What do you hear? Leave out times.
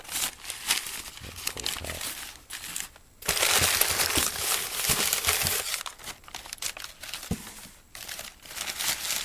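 Crumpled newspaper packing being handled and pulled out of a shipping box by hand, crinkling with some tearing in irregular bursts.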